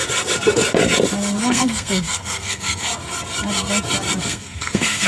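A soot-blackened metal pot lid scrubbed back and forth against wet gritty sand on concrete, scouring the soot off: faint, rapid, rhythmic scraping strokes. The strokes pause briefly near the end.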